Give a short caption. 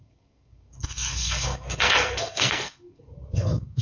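Handling noise from a vocal microphone being gripped and pulled out of its stand clip.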